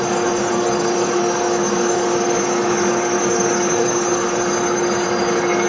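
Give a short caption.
CNC router spindle running steadily with a V-bit carving a scroll groove into a poplar blank. It gives a steady whine over cutting noise.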